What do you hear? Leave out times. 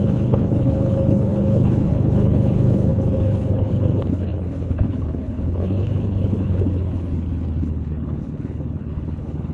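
Exhaust of a 2019 Triumph Street Scrambler's 900 cc parallel-twin engine, recorded while riding.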